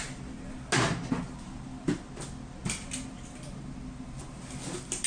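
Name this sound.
card box handling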